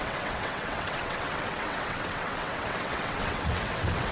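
Steady hiss of falling water.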